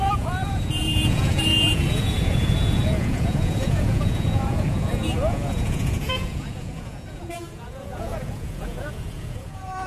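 Street crowd noise over a steady traffic rumble, with scattered voices; two short vehicle horn toots about a second in.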